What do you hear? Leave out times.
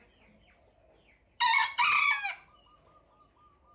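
A bekisar bantam rooster, a green junglefowl crossed with a bantam Phoenix, crowing.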